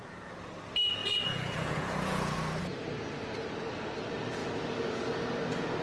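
Road traffic noise with a motor vehicle's engine passing, and a short horn toot about a second in.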